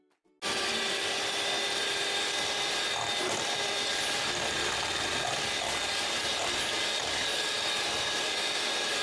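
Electric hand mixer switched on about half a second in and running steadily, its beaters whisking eggs in a stainless steel bowl, with a few light knocks.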